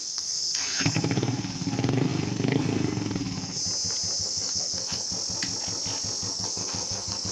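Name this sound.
motorcycle engine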